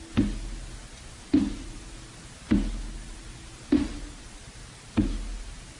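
Six slow, evenly spaced knocks, a little over a second apart, each with a brief low ring, over a steady background hiss.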